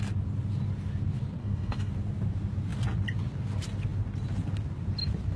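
Camera shutters clicking now and then, a handful of separate clicks, over a steady low room hum.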